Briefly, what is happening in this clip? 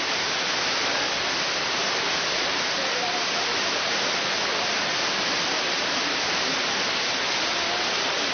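Waterfall: water pouring steadily down a rock face and splashing below, an even rushing hiss with no change in level.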